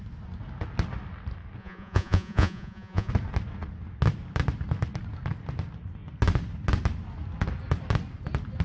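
Aerial fireworks display: shells bursting in quick, irregular succession, sharp bangs and cracks several a second over a steady low rumble.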